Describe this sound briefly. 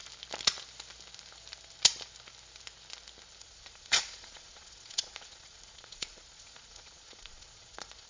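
Eggs frying in a pan: a steady sizzle with scattered sharp pops and crackles.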